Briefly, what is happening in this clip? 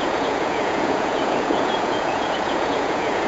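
Outdoor ambience.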